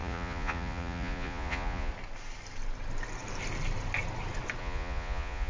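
Tap water running from a kitchen faucet into a bowl of rice as the rice is rinsed, with a few light clicks along the way.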